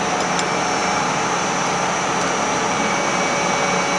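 Steady workshop background noise: an even rushing hiss with a low hum underneath, with a few faint ticks about half a second in.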